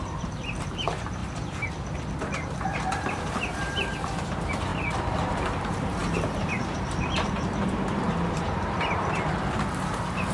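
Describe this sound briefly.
Chickens in a coop: soft clucks and many short high chirps scattered throughout, over a faint rustle.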